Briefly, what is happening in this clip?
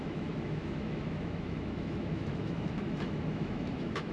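Intercity coach driving, heard from inside the cabin: a steady low rumble of engine and road noise, with a few faint clicks and rattles.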